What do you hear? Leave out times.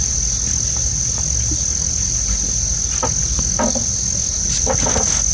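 Steady chorus of insects, likely crickets, holding one continuous high-pitched trill, over a low rumble.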